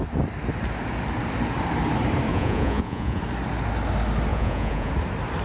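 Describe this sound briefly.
Road traffic on a roundabout: cars driving past close by, a steady rush of tyre and engine noise.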